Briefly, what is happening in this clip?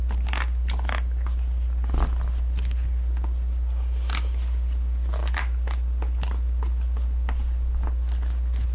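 Chewing and biting sounds of a person eating a convenience-store lunchbox meal, with scattered short clicks of chopsticks against the plastic tray. A steady low hum runs underneath.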